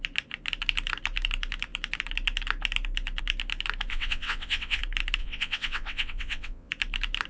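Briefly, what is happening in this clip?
Fast, continuous typing on an F1-8X custom mechanical keyboard with Krytox 205g0-lubed Gateron Cap V2 Gold Yellow linear switches, GMK keycaps, an aluminium plate and Poron case foam: a dense run of keystrokes.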